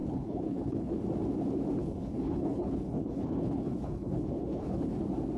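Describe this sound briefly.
Flipper 630HT motorboat's engine running steadily at low speed: an even, unbroken hum.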